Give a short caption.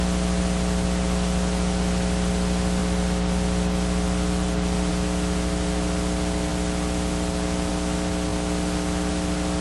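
Steady electrical mains hum with a layer of hiss, unchanging throughout, with no sound of the game heard under it.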